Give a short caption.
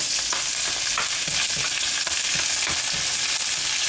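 Tomato slices sizzling in hot coconut oil in a nonstick frying pan, a steady hiss with scattered short clicks and taps as a plastic spatula pushes the slices around the pan.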